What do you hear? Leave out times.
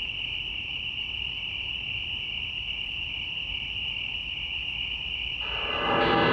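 Crickets chirring steadily in a continuous high band over a low rumble.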